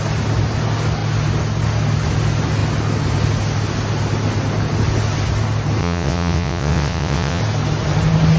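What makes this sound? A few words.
boat motor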